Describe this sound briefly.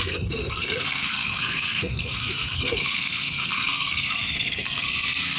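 Small water-well drilling rig running steadily, with the drill pipe rattling and scraping in the muddy borehole.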